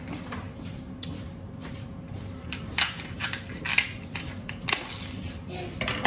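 Scissors cutting open a plastic blister pack, with crinkling and clicking of the stiff plastic and several sharp snips in the second half, the loudest near the end.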